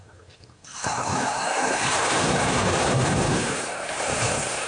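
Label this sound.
surf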